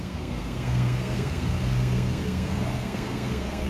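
A low, steady mechanical hum with a rumble under it, swelling about a second in and easing off near the end.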